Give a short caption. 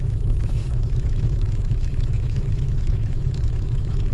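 Steady low rumble of a bicycle ride: wind buffeting the camera microphone and tyres rolling over a brick-paver path.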